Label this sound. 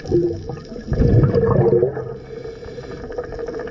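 scuba bubbles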